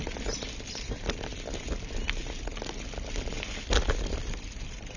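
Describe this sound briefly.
Mountain bike rolling downhill on a dirt and gravel track: tyres crunching over grit while the bike rattles, with scattered sharp knocks.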